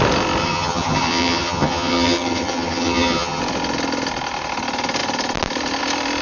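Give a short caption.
Beta 300 RR two-stroke enduro motorcycle engine running steadily at low speed on a dirt byway.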